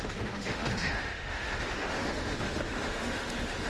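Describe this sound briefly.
Wind rushing over the microphone and tyres rolling over a dirt trail as an enduro mountain bike is ridden, with rattles from the bike and a few sharp clicks.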